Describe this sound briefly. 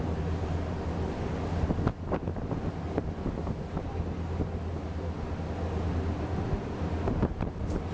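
Wind buffeting the microphone over the steady low drone of a ship's engine, with the rush of the sea beneath.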